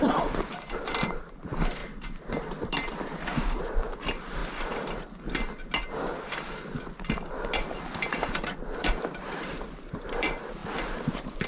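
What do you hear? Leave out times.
Steel crampon points clinking and scraping on the rungs of an aluminium ladder bridge, step after step, in many sharp, irregular metallic clicks.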